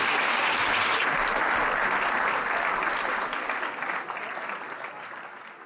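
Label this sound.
applause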